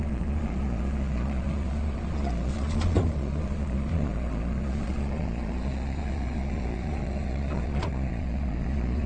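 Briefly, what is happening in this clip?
JCB backhoe loader's diesel engine running steadily under hydraulic load as the bucket digs and swings, with three sharp knocks spread through.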